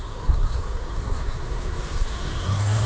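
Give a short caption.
BMW saloon's engine revving up and down as the car slides sideways on snow.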